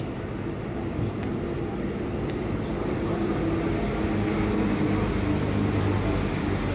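Steady low engine hum over a rumble of outdoor background noise, getting a little louder in the second half.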